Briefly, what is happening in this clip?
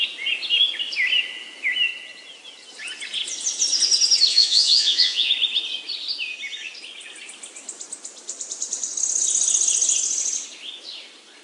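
Several birds chirping and singing, a mix of quick trills and high twittering calls that swell and fade in waves.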